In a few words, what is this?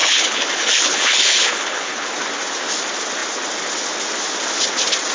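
footsteps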